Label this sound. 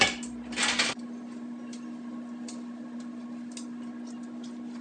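baking pan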